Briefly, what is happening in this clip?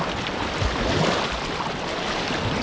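Splashing and rushing river water as a kayak paddles and tows a swimmer who holds its grab handle and kicks, with irregular slaps of paddle strokes and kicks over a steady wash.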